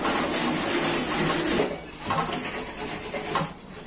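Hand scrubbing the dirty surfaces of a kitchen chimney hood, a scratchy rubbing that runs strongly for about two seconds, pauses briefly, then goes on in uneven strokes before easing off near the end.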